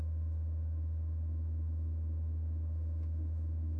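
Steady low drone inside the cabin of an Airbus A320neo standing on the ground, with several steady tones layered above it and no change in pitch.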